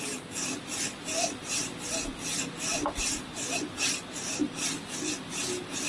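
Hand hacksaw cutting back and forth through a metal bar in its parting groove, about three rasping strokes a second, with one sharp click about three seconds in.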